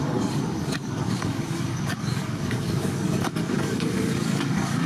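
Long-handled digging tool with a steel blade forged from a disc plough, jabbed into hard soil: four sharp chops a little over a second apart, over a steady background hiss.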